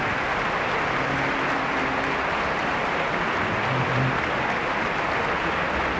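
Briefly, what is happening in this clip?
A large concert-hall audience applauding, a dense, steady wash of clapping that holds at the same level throughout.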